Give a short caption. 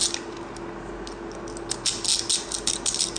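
Metal lock pick clicking and rattling against the pins inside a brass cutaway pin-tumbler lock cylinder.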